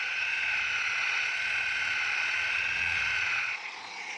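Electric rotary car polisher with a wool pad running on car paint with cutting compound: a steady high motor whine. About three seconds in, the whine's pitch falls away and it gets quieter.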